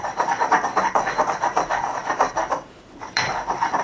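Stone pestle grinding in a stone mortar full of wet, gooey hand-sanitizer paste: a quick run of rough scraping strokes, rock against rock. The grinding stops about three seconds in, followed by one sharp click.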